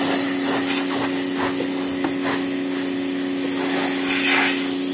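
Pressure washer running: a steady motor hum under the hiss of the water spray.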